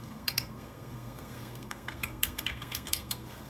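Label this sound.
clicking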